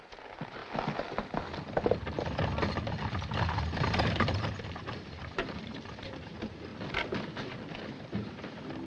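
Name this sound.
gorilla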